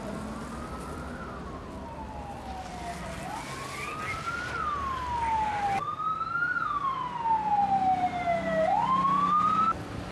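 Emergency-vehicle siren wailing, each cycle rising quickly and falling slowly, growing louder over several seconds, then cut off abruptly about a second before the end.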